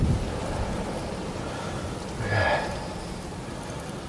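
Wind and blowing snow on the microphone, a steady hiss, with a brief louder sound about two and a half seconds in.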